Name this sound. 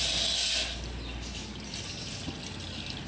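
pouring water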